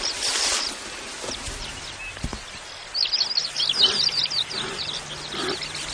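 Savanna ambience with a small bird chirping a quick run of high notes about three seconds in, and fainter calls after it. A faint steady low hum lies underneath.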